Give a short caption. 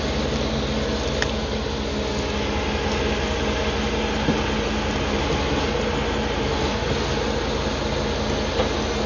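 Ponsse Elephant King eight-wheel forwarder's diesel engine running steadily as the machine moves and works its crane.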